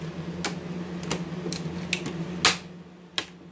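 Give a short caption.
Scattered clicks, taps and knocks of a trading card game box and its packaging being handled and opened, over a steady low hum.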